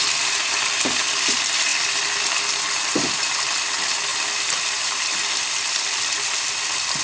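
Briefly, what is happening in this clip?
Pieces of fatty meat sizzling steadily in olive oil in a nonstick pan, the fat being rendered first.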